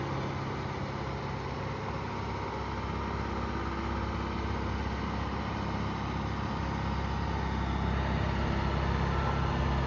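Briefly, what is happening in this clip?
Tennant 830-II street sweeper's engine running as the machine drives slowly across gravel, with a steady engine note.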